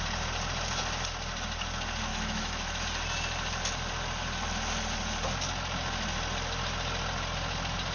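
John Deere 3650 tractor's diesel engine running at a steady speed while it powers a hydraulic forestry crane loading logs. The sound starts abruptly a moment in.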